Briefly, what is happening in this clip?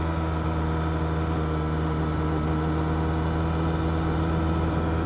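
Motorcycle engine running at road speed, a steady engine note.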